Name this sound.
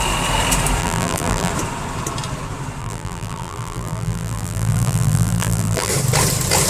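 sewing machine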